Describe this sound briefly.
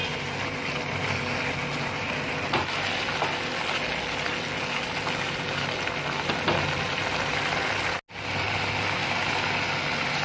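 Prawns and spice masala sizzling and frying in a pan, with scattered clicks and scrapes of a wooden spatula stirring against the pan.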